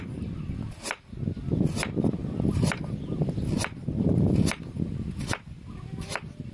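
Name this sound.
knife chopping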